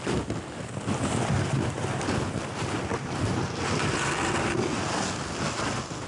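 Footsteps crunching and shuffling through deep snow as people haul loaded toboggans up a steep slope, with the toboggans scraping over the snow. The crunches are irregular and get louder around the middle.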